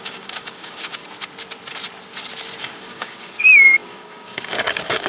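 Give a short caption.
A hand rubbing oil finish over a rough, bark-covered wooden root: a scratchy scrubbing hiss made of many uneven strokes.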